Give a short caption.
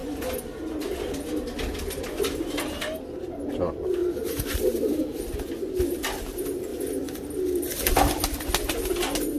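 Domestic pigeons cooing continuously in a loft, a low rolling coo that keeps going.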